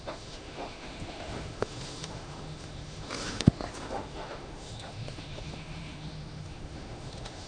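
Chickens clucking faintly, with a few sharp clicks and light rustles; the loudest cluster of clicks comes about three seconds in.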